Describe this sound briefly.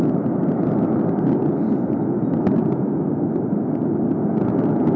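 Snow avalanche of melting spring snow sliding off a sheer rock face, heard from across the lake as a steady, loud rumble like thunder, with a few faint ticks over it.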